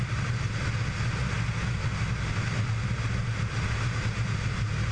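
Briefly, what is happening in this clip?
Steady wind rush and engine drone of a motorcycle cruising at highway speed, picked up by a camera mounted on the bike.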